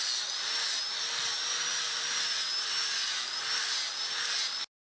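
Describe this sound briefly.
A few light knocks.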